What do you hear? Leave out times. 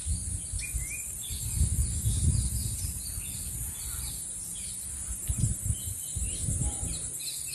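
Small birds chirping and twittering, many short high calls scattered throughout, with a few soft low thumps.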